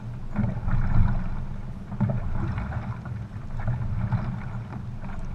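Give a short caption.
Water splashing and lapping against the hull of a narrow racing boat as it moves along, coming in uneven surges.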